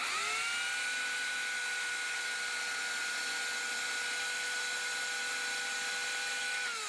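Titan electric chainsaw switching on, its motor spinning up within a moment to a steady high whine, running at an even pitch, then falling in pitch near the end as the trigger is released and it winds down.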